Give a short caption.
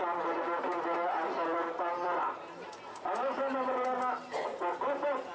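Loud voices shouting and talking almost without pause.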